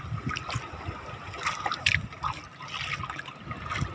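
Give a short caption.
Scattered light clicks and knocks of fishing gear being handled aboard a small boat while hooks are baited, over a low wash of water.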